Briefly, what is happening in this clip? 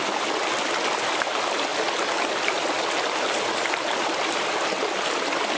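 Shallow mountain creek flowing and trickling over rocks: a steady, even rush of running water.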